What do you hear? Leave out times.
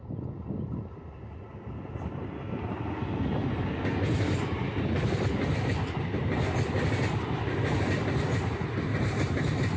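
Passenger trains passing close by: loud steady rumble of wheels on rails.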